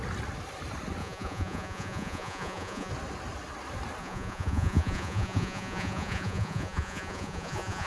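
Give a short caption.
Small waves breaking and washing in over a shallow shore, swelling and easing as each wave comes in, with gusts of wind rumbling on the microphone.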